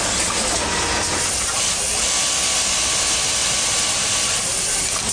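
Automatic trouser-hemming machine (VI.BE.MAC 3022BHE) running with a steady mechanical noise. A loud air hiss starts about a second in and cuts off shortly before the end.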